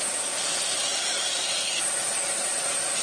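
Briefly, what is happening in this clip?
Bandsaw running steadily while its blade cuts a wooden board along a curved line for a furniture leg.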